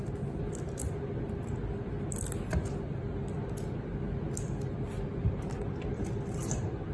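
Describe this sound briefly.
Shrimp being peeled by hand: small, irregular clicks and crackles of shells being pulled off, over a steady low hum.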